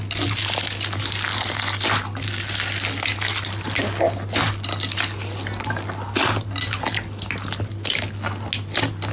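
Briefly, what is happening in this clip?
Blue slime full of foam beads being squeezed and kneaded by hand, with dense, irregular crackling and popping and sharp clicks as the air pockets and beads burst.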